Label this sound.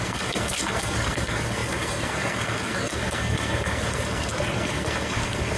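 koi feeding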